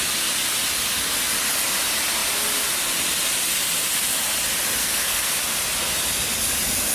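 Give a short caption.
Steam locomotive 3801, a 38 class Pacific, moving slowly past at close range with a steady hiss of steam.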